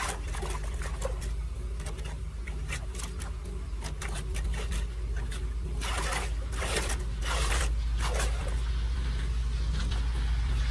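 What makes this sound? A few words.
water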